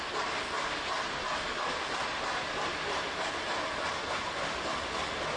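Exhaust of the ex-SNCF 141R 1244 two-cylinder steam locomotive, chuffing in a steady rhythm over a hiss of steam while working a train. The beats come about three a second and quicken slightly as it picks up speed.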